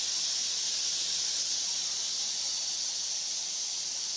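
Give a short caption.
Altendorf F45 sliding table saw running without cutting: a steady high-pitched whine and hiss from the spinning blade over a low electric motor hum. The loudness falls off and comes back.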